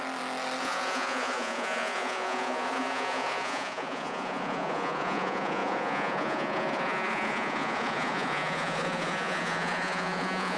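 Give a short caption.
Classic racing cars' engines running hard around a circuit. Several engine notes overlap, their pitch climbing and dropping over and over as the cars accelerate and lift.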